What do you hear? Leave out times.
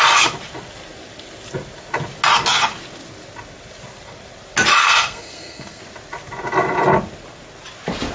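Dishes and utensils clinking and clattering in scattered knocks.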